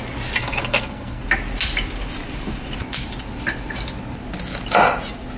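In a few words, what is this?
kitchen knife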